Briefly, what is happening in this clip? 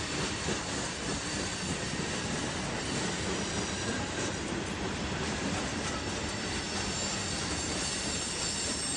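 Freight train of CSX coal hopper cars rolling past, a steady rumble and clatter of steel wheels on rail, with thin high wheel squeal coming and going.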